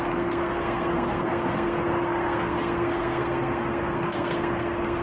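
A steady hum: one constant low tone over an even hiss, with a few faint ticks.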